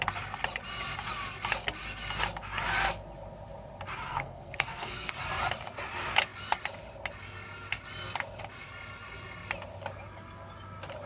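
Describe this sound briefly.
Small electric motors and gears of a remote-control Caterpillar wheel loader whirring in short stop-and-go bursts as it drives.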